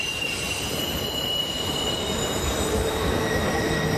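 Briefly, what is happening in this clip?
Freight train of autorack cars rolling past, steel wheels rumbling steadily on the rails.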